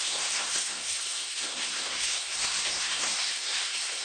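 Compressed air blowing out the intake and throttle body of a Stihl MS500i chainsaw: a steady, unbroken hiss, clearing built-up dirt so none gets into the engine.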